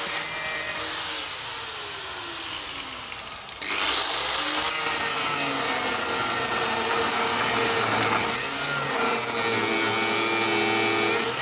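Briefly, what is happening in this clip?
Angle grinder with a cutting disc biting into steel, cutting off the rusted bolts of a Land Rover rear crossmember; its pitch wavers up and down as the disc loads and frees in the cut.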